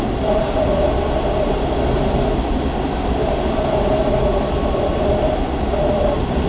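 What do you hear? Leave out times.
Steady rush of airflow inside a Grob 103 glider's cockpit in flight, with a wavering whistle over a low rumble.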